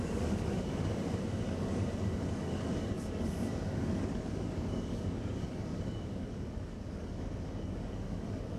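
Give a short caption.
Embraer 170's General Electric CF34-8E turbofans spooling up to takeoff thrust.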